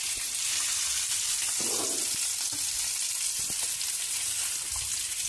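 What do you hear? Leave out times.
Fish sizzling in hot oil in a frying pan, a steady hiss, with a few low knocks as pieces are lifted out with a plastic spatula.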